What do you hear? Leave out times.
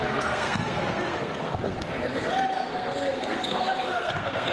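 Indoor ultimate frisbee play on a wooden sports-hall floor: players' shoes squeaking and thudding on the boards, with players calling out and spectators talking throughout.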